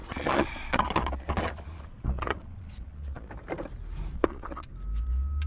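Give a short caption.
Irregular clinks and knocks of metal tools and parts being handled while working on a car, with low rumbling handling noise on the microphone at times.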